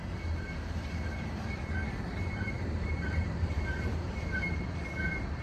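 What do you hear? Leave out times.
Freight train of tank cars rolling past close by: a steady low rumble of the cars.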